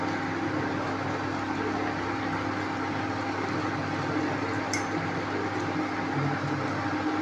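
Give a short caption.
Pasta sizzling in a hot pan on the stove: a steady, even hiss over a low steady hum. The pasta is starting to catch and burn on the bottom of the pan.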